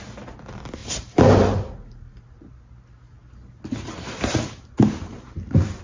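Cardboard box set down on a glass table with one loud thump, then slid across the glass and knocked lightly twice as it is squared into place.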